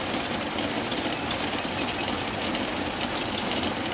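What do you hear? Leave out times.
Steady rain falling on a roof: a dense, even patter of many small drops, without let-up.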